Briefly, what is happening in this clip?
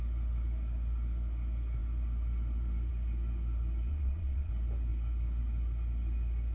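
A steady, unchanging low rumbling hum.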